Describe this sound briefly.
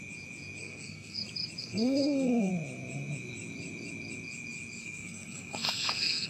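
Crickets chirping steadily.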